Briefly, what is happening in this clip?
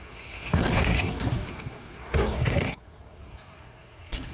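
Mountain bikes on dirt trails: tyre noise that swells and fades as riders pass, with sharp knocks of jump landings.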